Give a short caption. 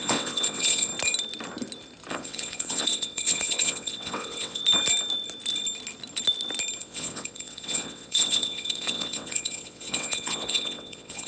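A metal cage toy, bell and chain, jingling and ringing over and over as a pet bird plays with it. Quick clicks and knocks run through it.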